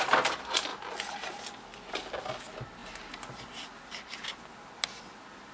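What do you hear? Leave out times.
Handling noise from a plastic-wrapped video projector and its gooseneck mount being turned over and fitted by hand: irregular clicks and taps with short rustles of plastic film.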